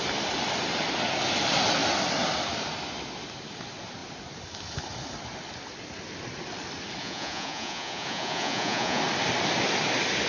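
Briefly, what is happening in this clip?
Small waves washing onto a sandy beach.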